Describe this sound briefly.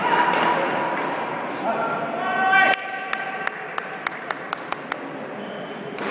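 Badminton racket strings striking a shuttlecock.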